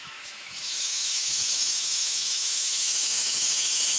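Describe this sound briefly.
Coarse 120-grit abrasive paper held by hand against a wooden vase spinning on a lathe, sanding with a steady loud hiss.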